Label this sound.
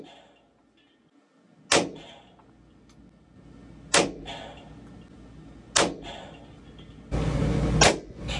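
pistol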